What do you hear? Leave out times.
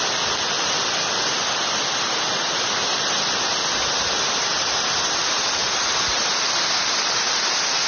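Waterfall and fast mountain stream: a steady rush of white water pouring over rocks.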